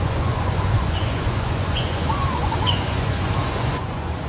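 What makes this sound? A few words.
bird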